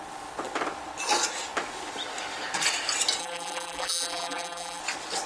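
Fork clinking and scraping on a metal tin plate while noodles are eaten: scattered light clinks, with one sharp, louder clink about four seconds in.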